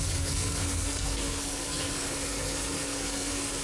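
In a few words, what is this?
pouring water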